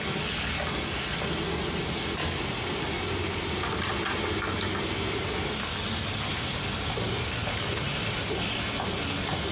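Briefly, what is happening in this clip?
Bathroom sink tap running in a steady stream as metal lash tools are rinsed under it.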